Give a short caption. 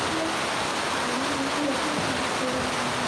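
A person softly humming a slow, wandering tune.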